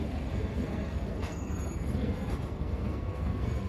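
Busy city street ambience: a steady rumble of vehicle traffic, with a sharp click about one and a half seconds in.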